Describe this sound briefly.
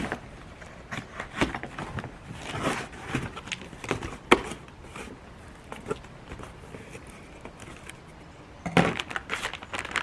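A long cardboard box being opened by hand: scattered knocks and scrapes of the cardboard.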